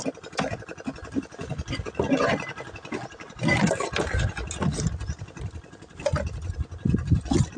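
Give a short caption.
Hooped mesh fish trap being handled and emptied in a wooden boat: irregular rustling and scraping of the net.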